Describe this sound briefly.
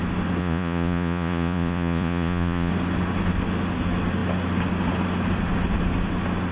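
Heavy diesel engine of a construction machine running.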